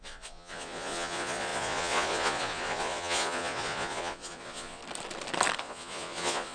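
Toy monster trucks rolling down a plastic ramp track one after another: a steady rattling roll with several sharp clacks as they crash into toy barrels and pile up against each other.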